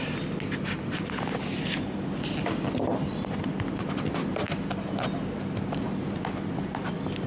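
Light plastic clicks and taps of a Brother TN255 toner cartridge being handled as its developer roller is lifted at the end and worked sideways to slide it out, over a faint steady hum.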